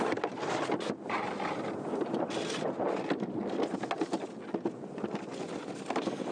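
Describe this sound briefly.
A summer toboggan sled running fast down its trough track: a steady rolling rumble broken by frequent clicks and knocks as it bumps along, with wind noise buffeting the microphone.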